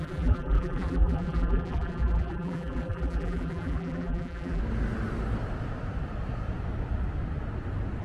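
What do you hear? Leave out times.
Road traffic passing.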